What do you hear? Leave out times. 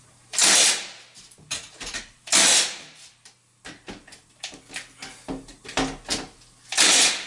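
Milwaukee cordless 16-gauge finish nailer firing nails into wooden window trim.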